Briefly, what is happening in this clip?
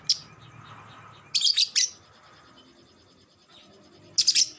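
Lovebird ngekek: long runs of loud, sharp, rapid high-pitched chirps, coming in repeated bursts with a fast trilling chatter between them.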